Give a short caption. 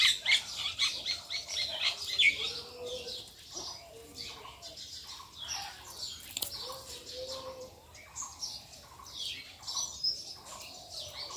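Birds chirping and calling.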